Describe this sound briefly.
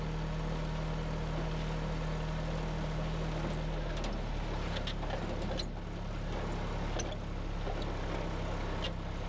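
Tractor engine running steadily while pulling a farm wagon.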